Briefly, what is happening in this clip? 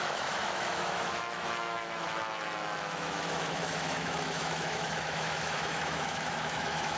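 Junkers Ju 52 trimotor's three radial engines running as it taxis past, a loud steady drone.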